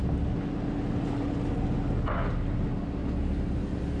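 Fishing boat's engine and deck machinery running steadily: a low hum with a constant drone above it. About two seconds in there is a brief rush of noise.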